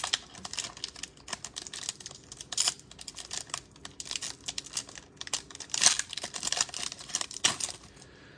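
Foil trading-card pack being worked open by hand: irregular crinkling and crackling of the wrapper, with a few sharper, louder crackles, as the sealed top resists tearing.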